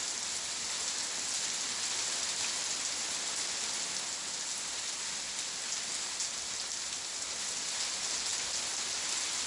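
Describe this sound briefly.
Heavy rain pouring onto a paved yard and garden plants, a steady dense hiss of drops splashing on standing water.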